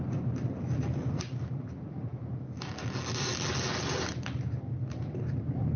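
A thin wooden stick is worked into a block of rigifoam (polystyrene foam), giving small scattered clicks and a scratchy rustle of about a second and a half near the middle, over a low steady hum.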